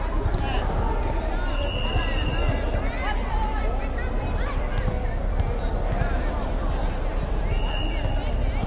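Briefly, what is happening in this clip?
Air volleyball rally on an indoor court.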